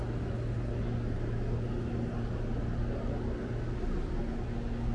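Stationary electric commuter train humming steadily at the platform, a low even drone with a second, higher hum over it, under a wash of station noise.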